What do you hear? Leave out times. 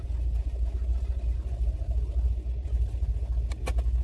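Industrial sewing machine running with a steady low hum, over scattered clicks and rustles of the lace and tulle being handled.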